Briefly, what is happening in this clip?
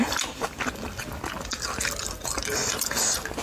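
Close-miked eating: crunchy bites and chewing of a whole raw red onion, with a few loud slurps of wide noodles in spicy broth.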